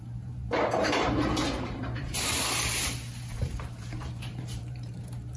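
Kitchen handling noises: short clatters and rustles about half a second in, and a louder rush of noise lasting under a second about two seconds in, like a drawer or cupboard being worked, over a low steady hum. A lime half is then handled for squeezing in a hand citrus press.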